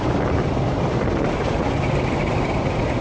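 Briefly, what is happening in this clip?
Steady engine and road noise inside a moving Volvo semi truck's cab, with wind buffeting the microphone.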